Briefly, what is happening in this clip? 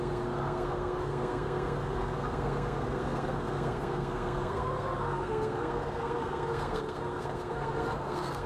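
Wood shredder's spiked rotor chewing into a log: wood cracking and splintering over a steady, droning machine drive.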